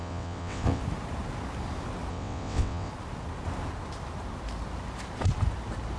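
Three dull knocks of heavy flat sandstone slabs being set down on the ground, a second or two apart, the last the loudest.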